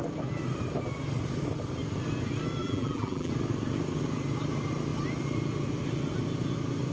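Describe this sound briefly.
Small motorcycles and scooters running steadily together in a riding group, heard from a moving motorcycle, with engine drone and road and wind noise that holds at an even level.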